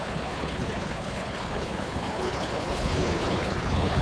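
Steady rushing background noise with a low rumble that grows louder near the end; the piano is not being played.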